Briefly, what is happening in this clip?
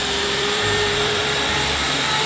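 Water cannon on a tanker truck spraying a long jet of water: a loud, steady rushing hiss, with the truck's pump running underneath and a faint whine that rises slowly.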